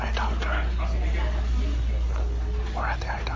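Hushed, whispered speech over a steady low hum.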